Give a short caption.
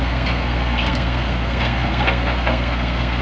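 Heavy diesel engine idling steadily, with a few short knocks now and then.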